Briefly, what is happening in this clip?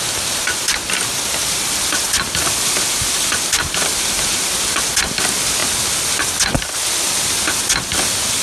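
Nelson SR150 big gun irrigation sprinkler with a 1.30-inch nozzle running under high pressure: the steady hiss of the water jet.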